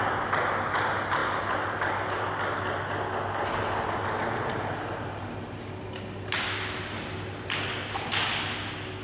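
Table tennis ball bouncing to rest on a hard floor: sharp clicks coming faster and fainter until they run together about three and a half seconds in. Later, three separate louder ball bounces, a second or so apart.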